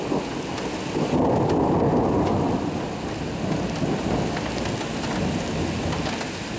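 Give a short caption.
Heavy rain falling steadily.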